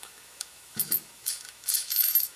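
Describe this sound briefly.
Steel M8 washers clinking against each other and against a threaded steel rod as they are handled and slipped onto it.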